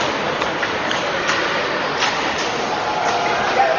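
Table tennis ball knocking back and forth between bats and table in a rally, sharp irregular clicks about two a second, over a steady hiss of hall noise. The rally ends near the end, when a short pitched sound is heard.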